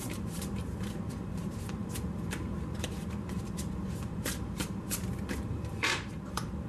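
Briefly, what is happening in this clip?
A tarot deck being shuffled by hand, packets of cards lifted and dropped from hand to hand: a run of short, irregular card slaps.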